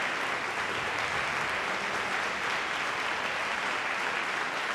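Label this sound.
audience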